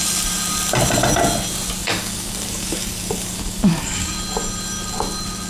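Diced vegetables sautéing in bacon fat in a pan, a steady sizzle. Over it come a few sharp clicks and knocks of kitchen utensils, a quick cluster about half a second in, then single ones.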